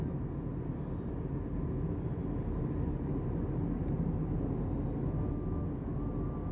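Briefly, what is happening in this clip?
Steady road noise of a moving car heard from inside the cabin: a deep, even rumble of tyres and engine at cruising speed.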